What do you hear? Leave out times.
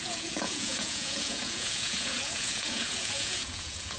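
Sliced onion and capsicum sizzling in hot oil in a metal kadai while being stir-fried, with the metal spatula scraping and tapping against the pan a few times.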